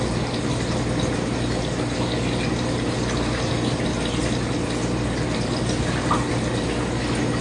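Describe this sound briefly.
Crown 52-inch ceiling fan running: a steady low motor hum under an even rush of air from the blades, with a couple of faint ticks late on.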